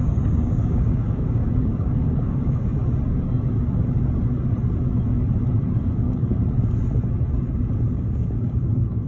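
Steady low rumble of engine and tyre noise heard inside a car's cabin while driving along.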